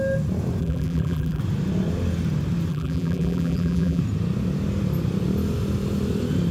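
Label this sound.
crossing alarm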